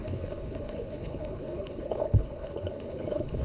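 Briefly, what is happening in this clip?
Muffled underwater sound inside a camera's waterproof housing on a scuba dive: a steady low rumble of moving water and exhaled bubbles.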